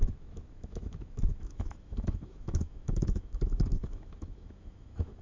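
Typing on a computer keyboard: quick, uneven keystroke clicks, some struck harder than others, thinning out near the end.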